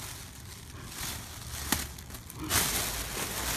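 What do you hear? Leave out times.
A thin plastic carrier bag crinkling and rustling in irregular bursts as a cat moves and plays inside it, with quieter pauses between the bursts.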